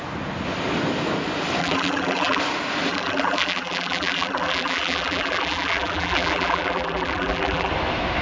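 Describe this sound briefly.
Boeing 777's twin turbofan engines at takeoff power during the takeoff roll.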